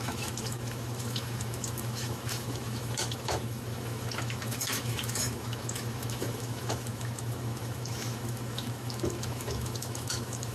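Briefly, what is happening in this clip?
Spoonfuls of apple-cinnamon dough deep-frying in a pan of hot oil: a steady sizzle, with a few sharp clicks of a metal spatula and tongs against the pan. A low steady hum runs underneath.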